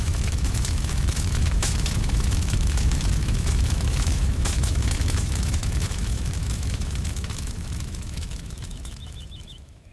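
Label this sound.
fire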